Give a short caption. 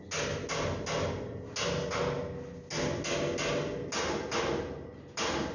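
Hammer blows on a steel staircase and its metal railing.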